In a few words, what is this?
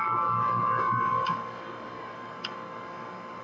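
clicks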